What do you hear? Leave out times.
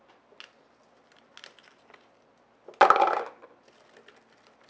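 Frozen noni-water cubes being worked out of a silicone ice cube tray and dropped into a plastic measuring jug.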